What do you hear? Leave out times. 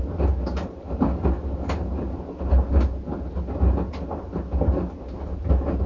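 LG direct-drive front-loading washing machine turning its drum in a wash cycle.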